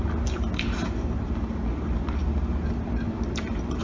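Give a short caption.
A person chewing and biting breaded fried chicken close to the microphone: many short wet mouth clicks.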